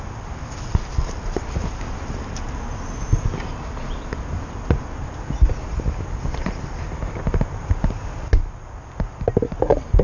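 Footsteps and irregular knocks of a handheld camera being moved about, under a low wind rumble on the microphone. A quick run of sharp taps near the end as the camera is pressed against a window's glass and frame.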